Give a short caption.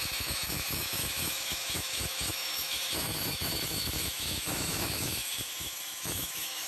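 Electric angle grinder running at full speed and grinding a piece of hardened steel from an iron-crusher blade: a steady high whine over a harsh grinding hiss that rises and falls as the disc bites.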